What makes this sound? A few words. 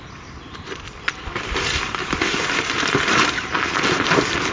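tarp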